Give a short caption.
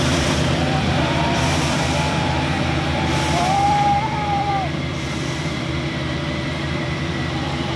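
Several Bajaj Pulsar single-cylinder motorcycle engines held at steady high revs while the bikes do a group burnout, spinning their rear tyres.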